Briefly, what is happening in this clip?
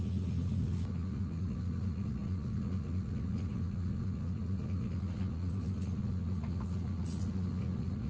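A steady low machine-like hum.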